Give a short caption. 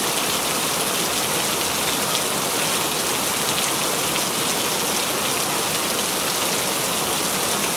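Heavy rain falling steadily, a dense even hiss with scattered sharper drop hits.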